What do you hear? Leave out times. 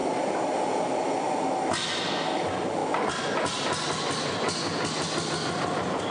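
Propane burner running with a steady rushing hiss as it preheats the hot bulb of a Lanz Bulldog 1506's single-cylinder engine for starting.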